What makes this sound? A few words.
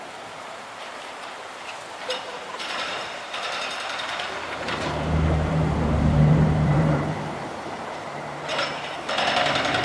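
turboprop aircraft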